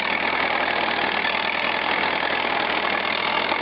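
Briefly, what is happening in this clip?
Engine of an old Niva combine harvester running.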